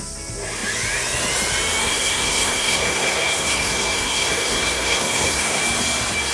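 Handheld blower starting up about half a second in, its whine rising in pitch and then holding steady over a loud rush of air as it blows sawdust off the wood.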